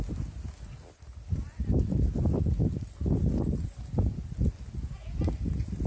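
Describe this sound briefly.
Horse cantering in a sand arena, its hoofbeats coming in uneven low thuds that rise and fall.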